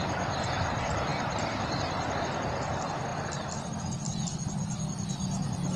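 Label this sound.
train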